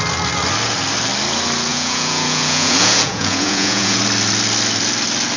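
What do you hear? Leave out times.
Monster truck engine revving hard as the truck drives on dirt.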